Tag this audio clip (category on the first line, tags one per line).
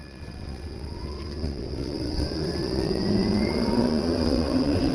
Soundscapes > Urban
recording
tram
Tampere